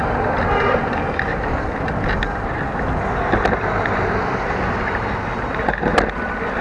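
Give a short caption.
Riding noise picked up by an action camera's bare microphone, without its waterproof housing, on a bicycle's handlebars: a steady rumble and hiss of the ride and street traffic, with small knocks and rattles from bumps.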